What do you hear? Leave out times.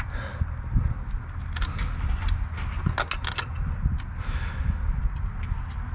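Scattered light clicks and taps of pliers and metal hardware being worked at a steel boat-trailer winch post.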